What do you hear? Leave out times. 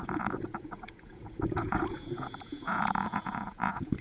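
Scuba diver breathing underwater through a regulator: exhaled bubbles gurgling and rumbling past the camera, coming and going in bursts.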